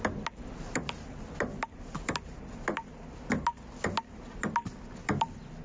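Table tennis rally: the ball clicking off the paddles and bouncing on the table, a quick pair of ticks about every two-thirds of a second, many of them with a short ping.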